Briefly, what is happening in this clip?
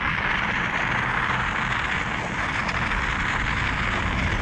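Riding a bicycle on a winter road: a steady rushing of tyres and moving air, with irregular low thumps of wind buffeting the microphone.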